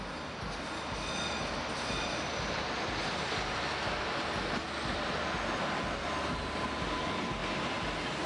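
Rhaetian Railway electric motor train and coaches rolling past close by on a curve of metre-gauge track, a steady loud rolling rumble. A thin, steady wheel squeal joins about six seconds in.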